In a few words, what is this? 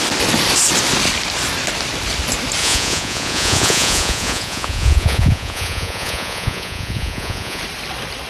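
rucksack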